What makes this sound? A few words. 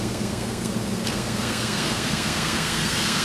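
fire hose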